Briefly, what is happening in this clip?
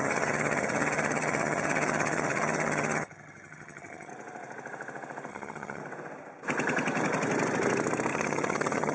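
Chang Jiang 750's flat-twin engine running steadily and loud.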